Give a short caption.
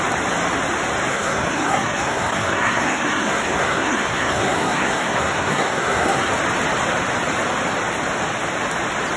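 Steady rain falling on leaves and roofs, an even, unbroken hiss.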